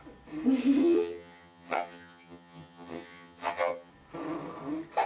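Young baby hiccupping, several short sharp hiccups one to two seconds apart, with a brief voice sound about half a second in.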